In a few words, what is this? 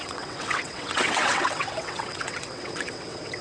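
water splashing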